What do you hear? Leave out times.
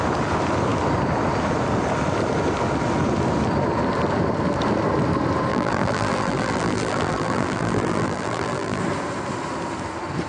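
Electric dirt bike under way: the motor's whine drifts in pitch with speed over the hiss of tyres on wet pavement and wind on the microphone.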